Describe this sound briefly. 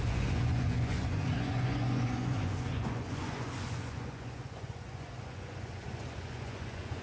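Boat engine running on the water, a steady low hum over a wash of water and wind noise.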